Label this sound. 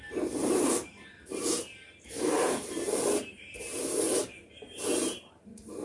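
pencil compass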